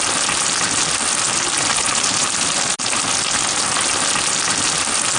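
Curry of chopped greens cooking in a blackened wok over a wood fire, with a steady sizzle.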